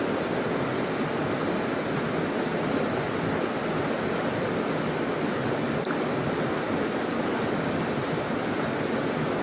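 Small stream flowing, a steady rushing of water. Two short sharp ticks cut through it, about six seconds in and near the end.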